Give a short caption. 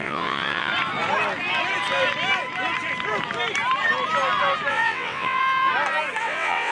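Many voices shouting and calling at once, overlapping so that no single word stands out: sideline spectators and players during a youth soccer match.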